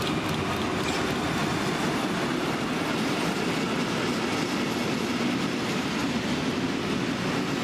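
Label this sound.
freight train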